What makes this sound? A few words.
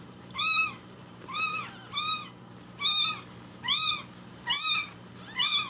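kitten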